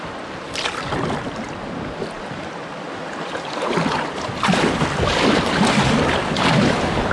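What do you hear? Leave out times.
Kayak paddle strokes dipping into a flowing river, with water splashing and rushing along the hull and wind on the microphone.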